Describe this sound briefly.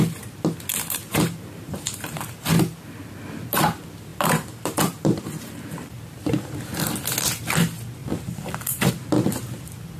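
Bubbly clear slime being poked and pressed by fingers on a tabletop, giving sharp, irregular pops and crackles as the air bubbles inside it are squeezed.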